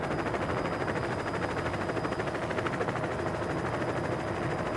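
Helicopter rotor chopping in a fast, even beat, with a steady high turbine whine over it.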